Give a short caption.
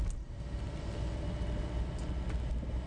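Car being driven, heard from inside the cabin: steady engine and road rumble.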